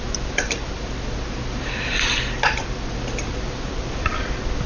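Computer mouse button clicking, a handful of sharp separate clicks with the loudest about two seconds in, as a setup wizard's buttons are clicked through.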